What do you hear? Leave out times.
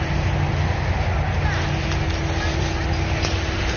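Low, steady rumble of idling emergency-vehicle engines, with faint voices in the background.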